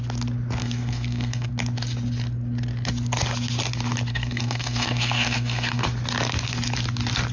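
A thin clear plastic sleeve is slit with a box cutter and pulled open by hand. It crinkles and tears, sparse at first and crackling densely from about three seconds in.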